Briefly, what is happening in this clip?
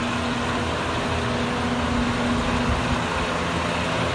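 Several large electric barn fans running: a steady whir with a low hum underneath.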